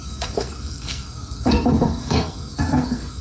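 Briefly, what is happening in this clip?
Light knocks and clicks from a plastic jug of cooking oil being handled, set down and capped, over a faint steady background.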